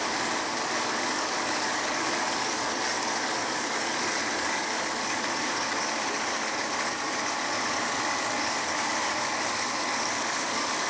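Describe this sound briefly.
Train engine and running gear heard inside the driver's cab while under way: a steady, loud drone with several held tones and no change in pace.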